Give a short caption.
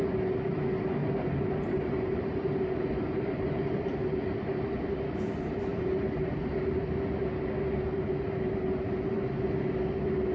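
Steady mechanical hum with one constant mid-pitched tone over a low rumble, unchanging throughout.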